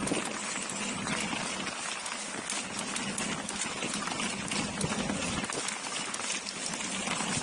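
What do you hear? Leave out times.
Mountain bike rolling down a dirt forest trail: a faint hiss of tyres on dirt with irregular light clicks and rattles from the bike.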